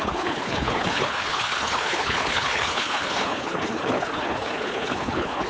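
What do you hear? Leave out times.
Water gushing out of a tube well's large outlet pipe into a concrete tank: a steady heavy rush and churning splash.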